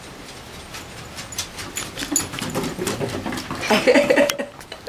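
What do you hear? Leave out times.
A Scottish terrier and a Chihuahua puppy playing, vocalizing in a series of short, pitched yips.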